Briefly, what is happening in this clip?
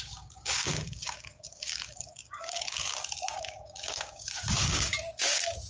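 Irregular crunching, rubbing and knocking noises from a phone being handled and carried close to its microphone.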